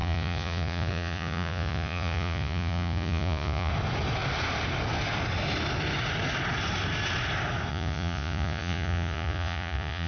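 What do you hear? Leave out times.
Ryanair Boeing 737-800's jet engines running at high power as the airliner moves along the runway.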